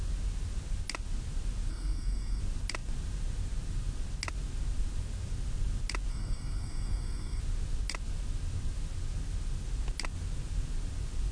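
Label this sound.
computer mouse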